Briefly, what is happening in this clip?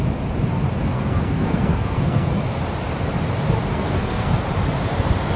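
Sea surf washing on the beach together with wind buffeting the microphone: a steady rushing noise, heaviest in the low end, that grows slowly louder.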